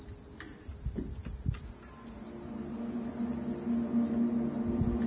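Steady high-pitched insect chorus from the surrounding bush, with a brief low thump about one and a half seconds in.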